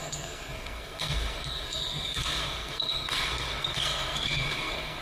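Badminton rally in a large hall: a few sharp smacks of rackets striking the shuttlecock, the loudest about two and a half seconds in, and sports shoes squeaking briefly on the court floor.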